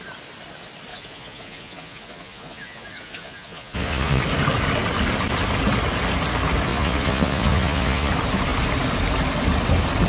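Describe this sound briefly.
Water spilling over a low stone step in a garden stream.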